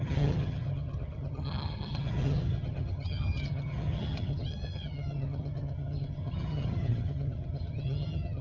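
A cat meowing three times, each call rising then falling in pitch, over a steady low drone.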